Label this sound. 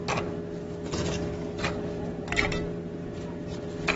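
clicks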